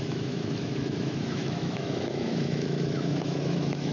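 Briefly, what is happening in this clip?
Steady rain falling on forest leaves, with scattered sharp drips.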